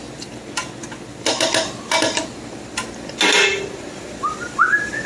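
A cooking spoon taps against the rim of a stainless steel soup pot in a few quick clicks, then gives one louder clank with a short ring. Near the end a series of short, rising whistled notes begins.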